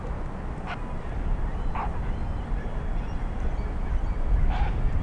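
Steady wind rumbling on the microphone, with three short bird calls: about a second in, at two seconds, and near the end.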